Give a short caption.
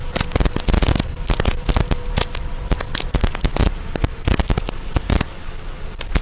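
Heavy rain pelting a car's windshield and roof: a dense, irregular crackle of drop impacts over a faint steady hum.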